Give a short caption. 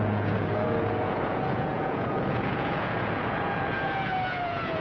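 Aircraft flying over.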